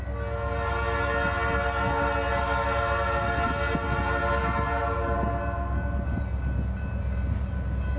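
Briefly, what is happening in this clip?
EMD diesel freight locomotive's air horn sounding three long blasts, a chord of several notes, for a grade crossing; the third blast is held longest.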